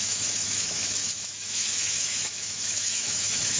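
A deboned chicken leg and sliced onions sizzling in oil in a nonstick frying pan over high heat, stirred with a wooden spatula. A couple of sharp knocks come near the end.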